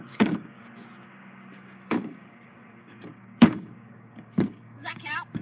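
Stunt scooter clattering on a plywood ramp and box during a bunny hop and 90 off: about five sharp knocks of wheels and deck on wood, the loudest just before the middle.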